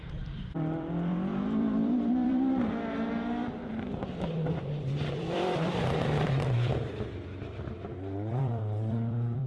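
Mk1 Ford Escort RSR race car engines revving hard through the gears on a circuit. Over successive passes the pitch climbs and then drops at each upshift.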